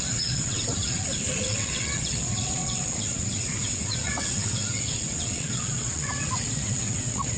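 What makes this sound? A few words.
chicken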